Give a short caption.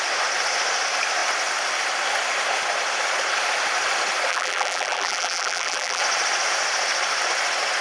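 Steady rush of running water: an even hiss with no distinct events.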